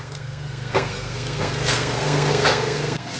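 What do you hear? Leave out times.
Repeated sharp metal knocks and clanks from an old rusted wheelbarrow being handled and knocked about, over a steady low hum.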